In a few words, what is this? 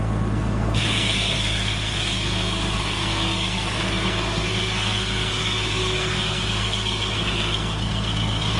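circular sawmill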